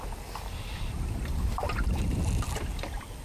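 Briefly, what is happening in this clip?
Low wind rumble and water noise around a small fishing boat.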